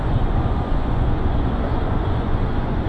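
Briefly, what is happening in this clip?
Steady outdoor rumble, heaviest in the low end.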